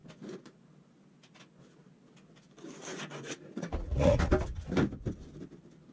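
Handling noise from a straightedge rule being set against a wall while lines are marked: scattered light knocks and rubbing, a short scratch about three seconds in, then a run of heavier knocks and rubbing about four to five seconds in.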